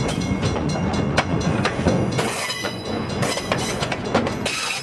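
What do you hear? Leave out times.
A string of empty TTX flatcars rolling past close by, their steel wheels clacking and rattling over the rail joints.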